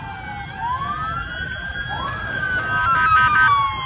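Several emergency-vehicle sirens wailing at once, their pitches sliding up and down and overlapping. About three seconds in, one switches to a fast warble, the loudest part.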